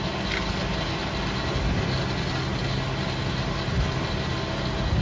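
Fuel dispenser pump running while fuel flows through a hand-held nozzle into a vehicle's tank: a steady low hum. Two brief low bumps come near the end.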